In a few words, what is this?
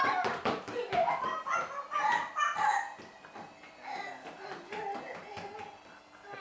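children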